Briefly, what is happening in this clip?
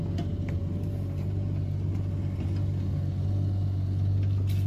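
Sany SY16C mini excavator's diesel engine running with a steady low drone.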